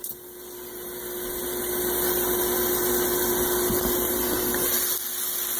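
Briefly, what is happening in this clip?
Steady hiss with a faint low hum from a covered pan of stir-fry cooking on a gas burner.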